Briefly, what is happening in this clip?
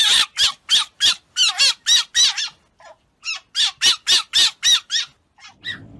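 Fennec fox calls.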